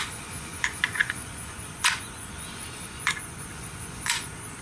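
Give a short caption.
300 Blackout cartridges being pressed one at a time into an AR-style rifle magazine.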